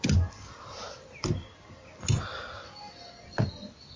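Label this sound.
knock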